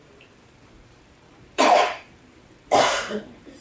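A person coughing twice, about a second apart, the first cough the louder, with a faint throat-clearing sound near the end.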